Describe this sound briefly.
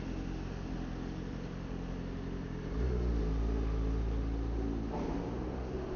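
Busy city street traffic under an elevated railway: vehicles running past with a steady hum.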